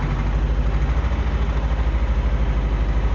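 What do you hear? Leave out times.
Petrol-fired heater from a ZAZ car, fitted to a T-25 tractor, running loudly with a steady whine, as it is being lit.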